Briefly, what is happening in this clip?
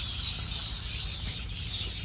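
A chorus of many small birds chattering and chirping all at once, high-pitched and continuous, over a steady low hum.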